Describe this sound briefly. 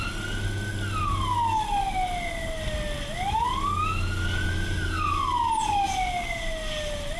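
Fire truck's wail siren, heard from inside the truck's cab.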